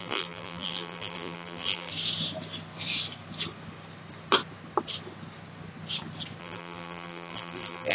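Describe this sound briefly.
Cardstock being folded and creased by hand with a bone folder: a dozen or so sharp, separate taps and clicks of card and folder on the mat, with short soft rustles and scrapes as the card is handled and the folds pressed.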